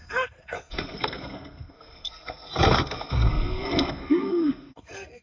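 GT Snow Racer steering sled sliding down snow, with a loud thump of the crash about three seconds in, followed by a low drawn-out vocal cry.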